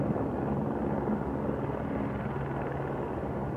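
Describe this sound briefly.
Helicopter flying.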